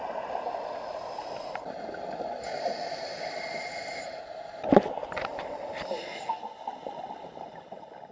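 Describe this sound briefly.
Scuba diving heard through an underwater camera housing: a steady, muffled rushing of regulator breathing and exhaust bubbles.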